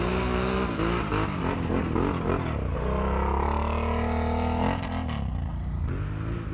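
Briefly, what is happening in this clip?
An ATV engine revs hard under load as the quad climbs a steep slope.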